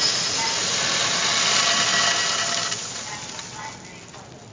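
Coffee beans pouring in a long rushing hiss from a bulk gravity-bin dispenser, easing off over the last couple of seconds.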